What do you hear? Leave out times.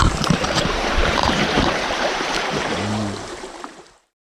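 A small creek running over rocks, with a few sharp knocks.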